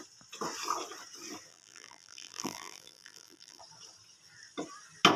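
Wooden spatula stirring and scraping bean seeds and spice paste in an aluminium pot as they fry, in irregular strokes, with two sharp knocks against the pot near the end.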